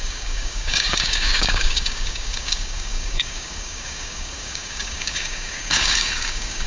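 A downhill mountain bike rides past close on a dirt trail, its tyres giving a brief rush on loose dirt about five and a half seconds in. An earlier rustling burst comes about half a second in, and a sharp click near the middle.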